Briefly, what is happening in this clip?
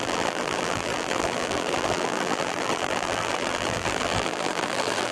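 Ocean surf washing onto a beach: a steady rush of waves that swells and eases in slow surges.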